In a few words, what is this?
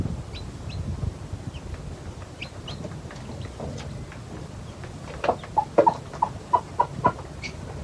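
chicken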